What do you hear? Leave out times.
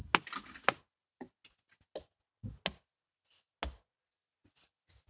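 Irregular knocks and bumps, a dozen or so short thumps spaced unevenly with quiet gaps between them: handling noise from a phone camera being carried and jostled.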